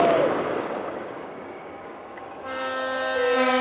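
The noise of the fireworks dies away over the first two seconds. Then, a little before the end, a ship's horn starts sounding steadily, and a second horn joins it about a second later.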